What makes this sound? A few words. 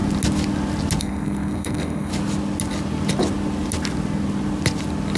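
pedicure tool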